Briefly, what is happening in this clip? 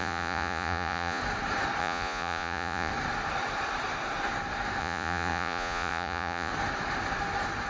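Steady wind and road rush from a camera mounted on a moving motorcycle.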